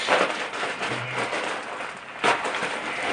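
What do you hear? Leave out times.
A person breathing hard and hissing air through an open mouth against the burn of an extremely hot chilli chip, with a few sharper breaths.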